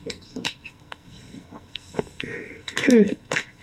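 Scattered light clicks and crinkles of a Kinder Surprise egg being unwrapped and opened by hand: the foil wrapper, the chocolate shell and the plastic toy capsule.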